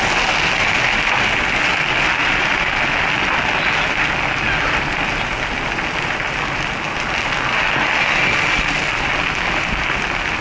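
Yellow noodles frying in a wok, sizzling steadily as they are tossed with a spatula, with a few light clicks of the spatula against the pan and a knock near the end.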